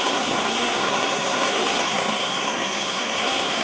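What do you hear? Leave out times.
Drill press starting up and running with a steady hum.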